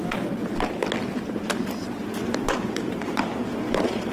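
Baseballs smacking into leather gloves as several players play catch. Sharp pops come at irregular intervals, some louder than others.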